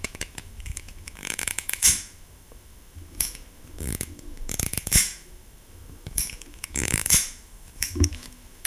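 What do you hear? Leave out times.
Close-miked handling sounds of a plastic lighter and a glass jar candle: irregular sharp clicks and taps with a few short hissing bursts, as the lighter is flicked and the jar is handled.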